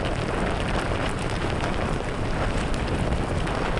Šventupys, Lithuania, anthill activity
Anthill activity recorded with diy "stick" contact microphone
Utenos apskritis, Lietuva